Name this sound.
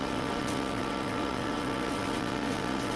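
hum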